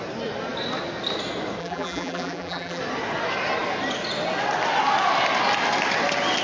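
Frontball rally in a large hall: the rubber ball smacks against the front wall and court floor over the constant chatter of a large crowd. About four seconds in, the crowd grows louder with shouts and cheers.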